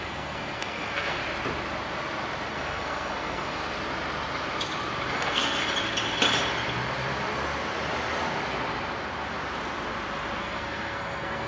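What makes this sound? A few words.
ambient noise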